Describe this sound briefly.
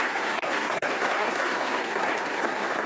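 Large audience applauding.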